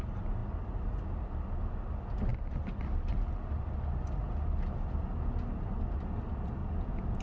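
Steady low rumble of a car's engine and road noise, heard inside the cabin while driving.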